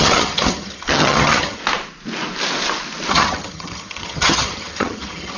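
A few separate knocks and thuds, the loudest about half a second in, with smaller ones later.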